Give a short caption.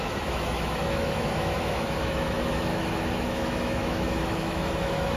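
Mobile crane's diesel engine running steadily while lifting a precast concrete drain section, with faint steady tones coming and going over the low rumble.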